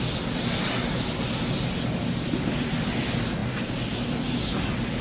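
Chalkboard eraser wiping across a chalkboard in repeated strokes: a faint, soft rubbing hiss that swells and fades with each stroke.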